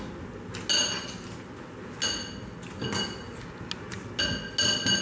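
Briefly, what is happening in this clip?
A glass mixing bowl clinking.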